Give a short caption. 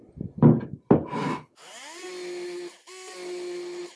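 A couple of loud knocks.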